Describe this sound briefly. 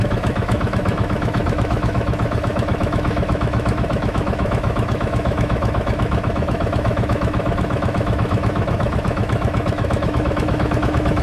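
Small engine of a motorized outrigger fishing boat running steadily at an even speed, with a fast, regular firing pulse.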